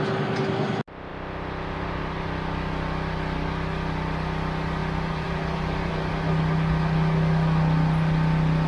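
Pressure washer running steadily while its wand sprays the bottom of a sailboat's hull just hauled out of the water: a constant motor hum under the hiss of the water jet, a little louder from about five and a half seconds in. It follows about a second of quieter outdoor noise that cuts off abruptly.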